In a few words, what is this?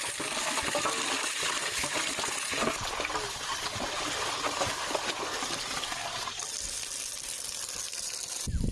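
pouring water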